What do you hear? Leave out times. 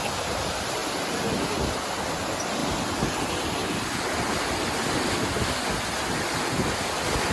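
Continuous rushing of the pumped water sheet on a surf-simulator wave ride, pouring over the padded ramp and breaking into white foam around the bodyboards.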